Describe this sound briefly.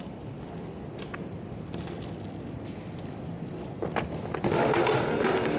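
BMX bike on concrete.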